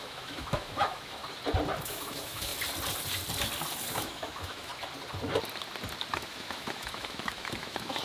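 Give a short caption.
Heavy rain falling, a steady hiss with many drops ticking sharply on nearby surfaces.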